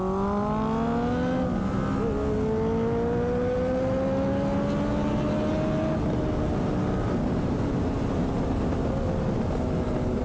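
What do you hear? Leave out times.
Kawasaki Ninja 650's parallel-twin engine accelerating hard through the gears.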